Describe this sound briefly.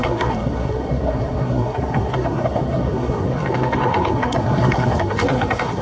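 Steady drone of a bus engine heard from inside the moving bus, with clusters of short rattles and clicks now and then.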